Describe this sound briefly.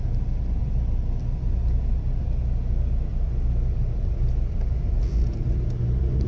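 Steady low rumble of a car's engine and road noise, heard from inside the cabin, with a couple of short sharp ticks.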